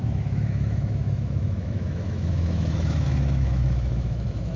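Motorcycles ride past one after another at low speed, their engines running with a steady low drone. The sound swells as one bike comes by closest about three seconds in.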